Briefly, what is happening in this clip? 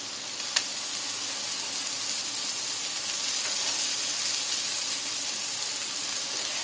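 Food sizzling steadily on a hot cast-iron griddle top over a barbecue.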